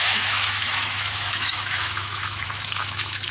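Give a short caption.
Beef, cabbage and potato curry sizzling in an iron karahi, a steady hiss over a low hum, with a few light clicks from the spatula against the pan.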